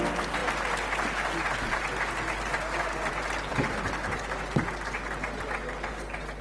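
Audience applauding at the end of a band performance, the clapping slowly fading away.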